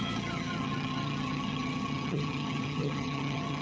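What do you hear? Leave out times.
A 9500-watt inverter generator's engine running steadily on wood gas, under the load of an electric log splitter.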